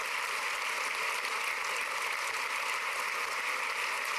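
Crowd applauding, a dense, steady clapping that holds even throughout.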